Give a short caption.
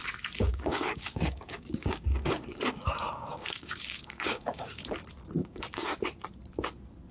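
A person biting and chewing crispy fried chicken, close-miked: a long run of sharp crunches of the fried coating, some loud, with quieter chewing between bites.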